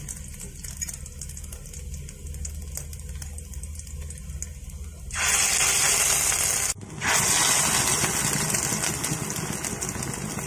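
Hot oil in a steel pan crackling faintly, then loud sizzling from about five seconds in as patties of ground coconut and rice paste go into it to fry. The sizzle cuts out for an instant and resumes, easing slightly toward the end.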